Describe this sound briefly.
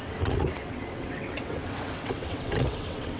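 A few short knocks and bumps from handling the camera and objects close to the microphone.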